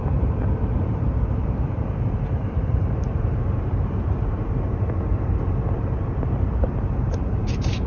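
Car noise from a 2024 BMW X6 M60i. A loud rush of acceleration cuts off abruptly just under half a second in, leaving a low steady rumble, with a series of clicks near the end.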